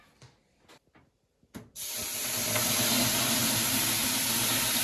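A few faint clicks as a glass sauna door is opened by its knob. Then, about two seconds in, a steady hiss with a low hum starts abruptly and holds.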